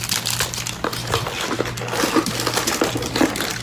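Plastic wrappers of Milka Oreo chocolate bars crinkling, with a cardboard display box rustling, as the bars are handled and sorted. The crinkles and clicks come irregularly over a faint steady low hum.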